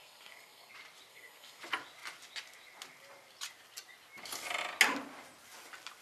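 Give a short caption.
Scattered footsteps and knocks on wooden boards.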